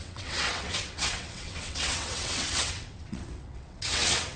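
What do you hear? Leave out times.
Gift wrapping paper rustling and tearing as a present is unwrapped, in several short bursts.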